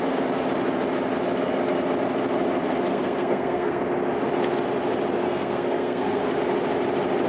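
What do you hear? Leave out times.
Tour boat's engine running steadily under way, a constant even hum with water rush beneath it.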